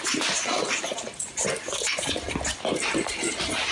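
Pug puppy playing with and mouthing a large plush panda toy: a string of short, irregular dog sounds and scuffles.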